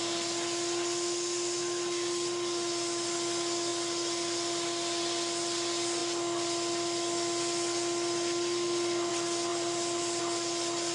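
Shop vac running steadily with a constant whine and rushing air, pulling through a homemade bucket cyclone separator as its hose nozzle sucks wood scraps and dust off a concrete floor.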